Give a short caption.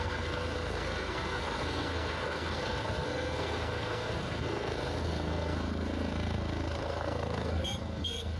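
Helicopter running close by: a steady low rotor beat under a loud rushing noise.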